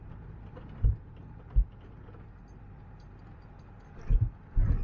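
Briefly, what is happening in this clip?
2015 Ford Ranger 2.2-litre turbo-diesel pickup with a hardtop camper driving over a rough, rocky track: irregular heavy thumps and rattles from the body and load as it jolts over stones, over a low steady engine drone.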